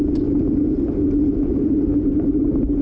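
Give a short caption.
Steady, loud rumble of wind and road vibration picked up by a camera riding on a moving bicycle, with small rattles and clicks from the bike over the pavement.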